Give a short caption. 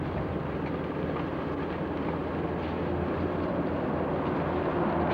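Indistinct voices over a steady outdoor rumble.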